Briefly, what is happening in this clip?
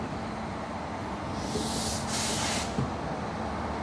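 An Indian Railways electric locomotive and its express coaches roll slowly into a station.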